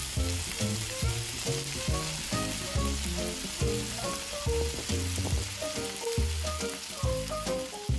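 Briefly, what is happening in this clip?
Shrimp frying in hot oil in a small metal pan.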